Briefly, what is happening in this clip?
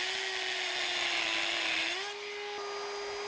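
Dremel rotary tool with a cut-off wheel running at high speed and cutting through the steel wires of remesh (welded wire concrete mesh). Its steady whine sags in pitch under load, with a hissing grind during each of several cuts.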